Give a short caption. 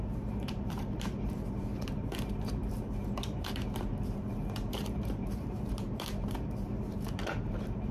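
Tarot deck being shuffled by hand.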